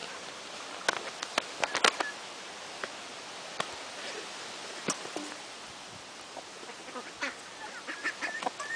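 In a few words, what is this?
chicken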